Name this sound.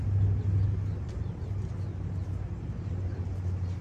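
rumble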